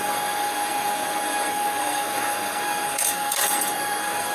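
Two sharp clicks about half a second apart, a little over two and a half seconds in: keys pressed on the CNC control computer's keyboard. Under them runs a steady hum with a constant high whine.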